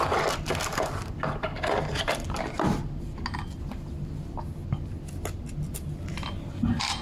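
Cardboard packaging being handled: a small paperboard sleeve slid and opened, with scraping and small clicks and taps, busy for about three seconds, then only scattered light taps as the plastic valve body is turned over in the hands.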